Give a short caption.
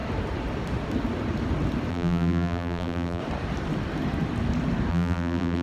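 Steady rushing noise of travel along a rain-wet street: tyres hissing on wet pavement and wind, over a low rumble of traffic.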